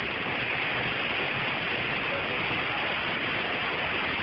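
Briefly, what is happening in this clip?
Heavy rain pouring down in a storm: a steady, even hiss with no breaks.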